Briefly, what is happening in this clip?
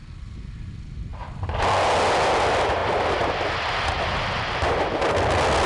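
Container of 150 mm colour firework shells going off: low wind rumble on the microphone.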